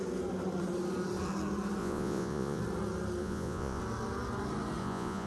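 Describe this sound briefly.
Several stock car engines running together, their pitches rising and falling as the cars circle the track.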